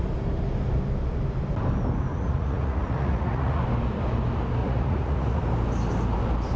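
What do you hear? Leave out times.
Electric commuter train running on the rails, a loud steady rush of wheel and track noise.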